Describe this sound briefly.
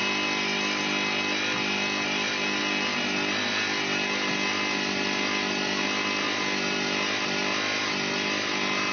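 Electric bench buffing motor running steadily with a constant hum, its red buffing wheel polishing a plastic car headlight lens pressed against it.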